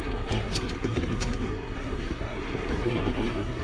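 Steady rumble of a bicycle rolling over asphalt, with wind on a helmet- or bike-mounted action camera's microphone and a few light rattling clicks in the first second and a half.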